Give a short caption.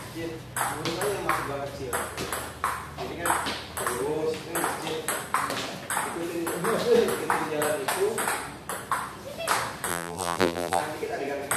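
Table tennis rally.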